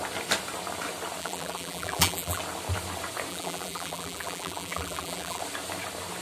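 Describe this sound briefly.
Sweet wheat-dough puris deep-frying in hot oil: a steady bubbling sizzle.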